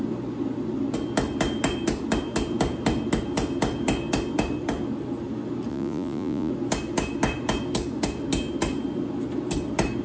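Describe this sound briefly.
Hand hammer striking a red-hot 3/8-inch round steel bar on an anvil, drawing out a taper.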